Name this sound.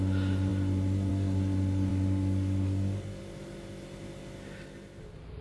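hum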